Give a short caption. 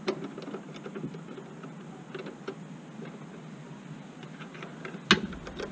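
Irregular clicks and knocks of a hatch brace's metal end fittings being handled and seated into the chassis mounts.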